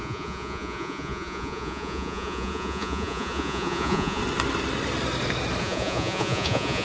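The diesel engine of a DAF lorry carrying a shipping container runs steadily as the lorry drives in and passes close by. It grows louder as the lorry draws near, about halfway through.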